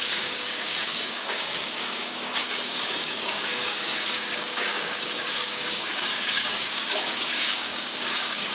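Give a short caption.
High-pressure waterjet cutter's jet hissing steadily as it cuts through metal plate, with a faint steady hum underneath.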